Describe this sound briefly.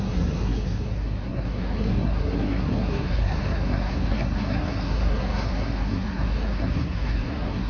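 Rigid inflatable boat's engine running at a steady speed, under heavy wind buffeting on the microphone and water rushing and slapping along the hull.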